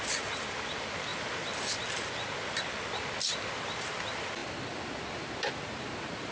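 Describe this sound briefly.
Sharp knocks and clicks from handwork on a bamboo footbridge and its bank.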